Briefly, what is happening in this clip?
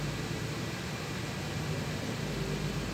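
Cabin noise inside a LiAZ 6213.21 articulated city bus under way: a steady low engine hum with road noise, and a faint whine that rises a few times.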